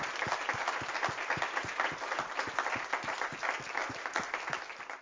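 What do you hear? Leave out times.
Audience applauding in a lecture hall.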